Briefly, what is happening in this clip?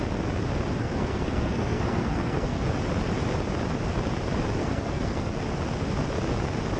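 Steady rushing roar of slipstream and engine noise in the cockpit of a Bellanca 8KCAB Super Decathlon in inverted flight, dominated by wind buffeting the microphone.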